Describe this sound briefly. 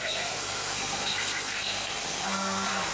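Birds chirping and calling in overlapping short calls.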